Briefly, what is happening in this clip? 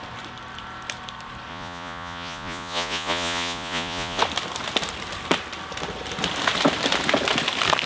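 A white pine coming down.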